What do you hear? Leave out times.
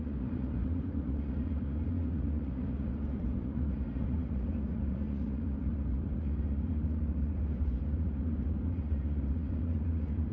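Steady low hum of a car driving, heard from inside the cabin: engine and tyre noise running evenly with no change in speed.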